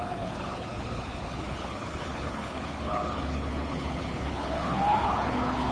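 Low drone of a passing river cruise ship's engines. A steady whine glides up in pitch about five seconds in and then holds.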